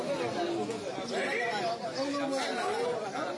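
Several people talking at once: spectators' chatter, with overlapping voices throughout.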